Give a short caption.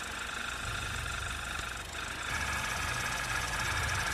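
A 2011 Audi TT's 2.0 TFSI turbocharged four-cylinder idling steadily, its pump noise only faint now that the vacuum pump and high-pressure fuel pump roller tappet have been replaced.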